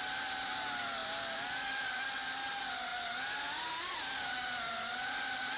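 FPV quadcopter's electric motors and propellers whining, heard close from the onboard camera with a loud rush of air. The pitch wavers with the throttle and rises briefly about three and a half seconds in.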